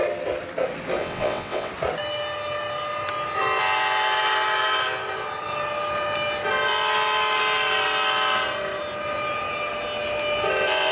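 A model steam locomotive's sound system chuffing rhythmically for about two seconds, then an O-gauge NJ Transit model electric locomotive's sound-system horn blowing three long chord blasts a few seconds apart as it approaches.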